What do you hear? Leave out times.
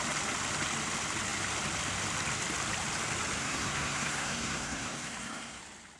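Water of a small creek rushing and splashing over rocks, loud and close.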